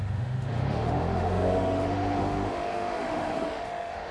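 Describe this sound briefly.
Polaris RZR side-by-side UTV engine running hard under throttle, its pitch rising and falling with speed.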